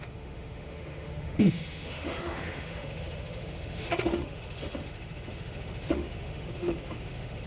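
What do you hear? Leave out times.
Tractor engine idling steadily.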